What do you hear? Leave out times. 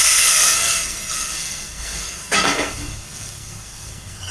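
Water poured into a hot aluminium pressure cooker with ghee hissing and sizzling loudly as it turns to steam.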